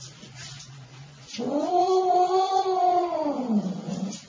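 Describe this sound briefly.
Domestic cat yowling during mating: two drawn-out caterwauls. The first drops steeply in pitch.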